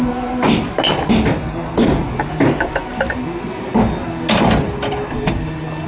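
Irregular knocks and clacks as orange plastic electrical conduit is handled and worked against a steel rebar mesh, each knock brief with a short ring.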